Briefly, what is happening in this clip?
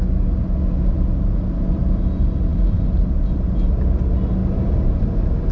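Car driving on a road: a steady low rumble of engine and tyre noise.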